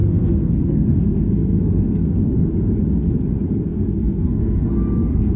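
Cabin noise of a Boeing 737 jet airliner rolling along the runway after touchdown: a loud, steady low rumble of the engines and wheels.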